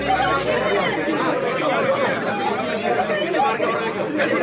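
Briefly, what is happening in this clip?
Crowd of people talking among themselves, many voices overlapping into a steady murmur of chatter with no single speaker standing out.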